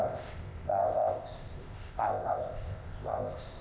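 A dog barking, about five short barks at irregular spacing, two of them in quick succession about a second in.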